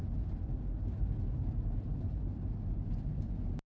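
Steady low rumble of a passenger van's engine and tyres heard from inside the cabin while driving. It cuts out for a moment near the end.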